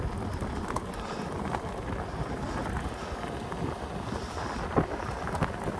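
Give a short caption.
Bicycle riding: tyres rolling over a rough surface with wind buffeting the microphone, and scattered clicks and rattles throughout.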